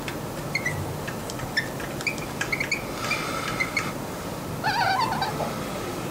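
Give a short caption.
Felt-tip marker squeaking and tapping on a glass writing board in many short, faint high chirps as words are written.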